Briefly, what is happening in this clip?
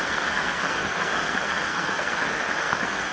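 Steady, even rush of water: rain falling while the swollen river runs.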